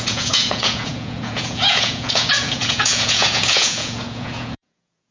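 Wooden baby gate clattering and scraping on a tile floor as a small dog knocks it down and scrambles over it, a noisy rattle full of sharp clicks and knocks. It cuts off abruptly about four and a half seconds in.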